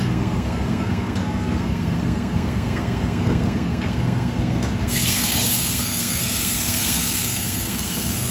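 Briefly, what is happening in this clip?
Raw chicken thighs laid into hot oil in a black steel frying pan, sizzling.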